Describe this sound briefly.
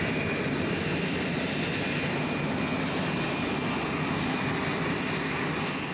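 Tupolev Tu-134's two rear-mounted Soloviev D-30 turbofan engines running, a loud steady jet rush with a high whine held at one pitch.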